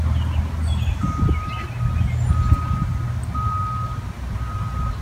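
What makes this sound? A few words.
reversing alarm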